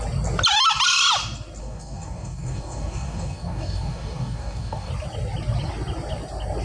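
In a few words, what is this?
junglefowl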